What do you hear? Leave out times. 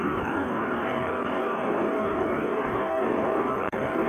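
Vittorazi Moster two-stroke paramotor engine and propeller droning steadily in flight.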